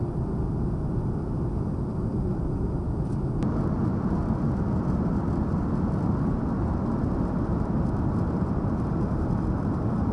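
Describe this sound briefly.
Steady in-flight rumble of jet engines and rushing air, heard from inside a KC-30A tanker aircraft.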